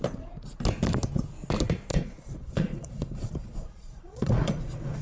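Rummaging in a pantry: a string of sharp clicks and knocks with rustling as items on the shelves are handled.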